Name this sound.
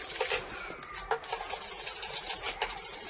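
sandpaper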